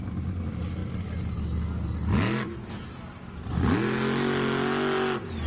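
Monster truck engine running low and steady, then revving hard: a short rising blip about two and a half seconds in, then a bigger rev held high for about a second and a half as the truck lifts onto its rear wheels. It drops off and picks up again near the end.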